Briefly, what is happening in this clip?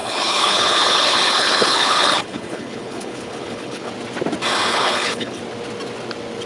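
Heat gun blowing in three bursts.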